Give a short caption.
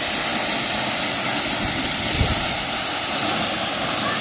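Waterfall pouring into a shallow rocky pool, a loud, steady rushing and splashing.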